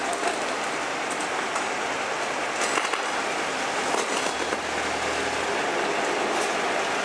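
Narrow-gauge diesel locomotive running, a steady loud noise with scattered clicks and rattles.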